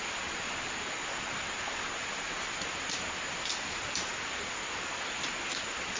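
Small wood campfire crackling, with a handful of sharp pops in the second half over a steady hiss.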